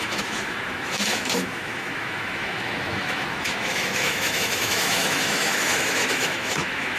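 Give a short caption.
Unpacking noises: a cardboard box and its plastic wrapping being handled, with scattered clicks and knocks and rustling.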